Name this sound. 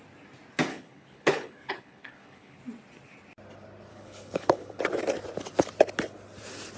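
cardboard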